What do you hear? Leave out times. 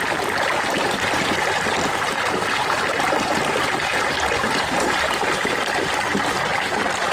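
Small, shallow mountain stream running steadily, a continuous even rush and trickle of water.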